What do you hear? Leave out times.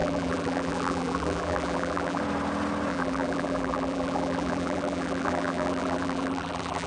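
Off-road truck's diesel engine revving under load, its pitch rising and falling again and again as the driver works the throttle.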